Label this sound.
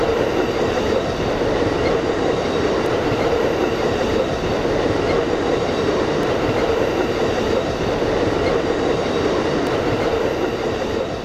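train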